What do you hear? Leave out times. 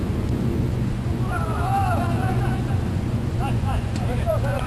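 Distant shouts and calls of soccer players on an open field, coming in short scattered bursts, over a steady low rumble.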